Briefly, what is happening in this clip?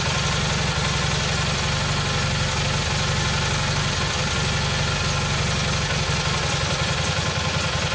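Kohler Magnum 18 opposed-twin engine running steadily through its muffler on its first run after a complete rebuild, with an even pulse of firing strokes.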